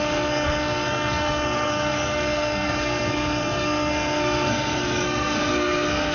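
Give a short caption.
Vertical hydraulic clothes baler's electric motor and pump running with a steady hum.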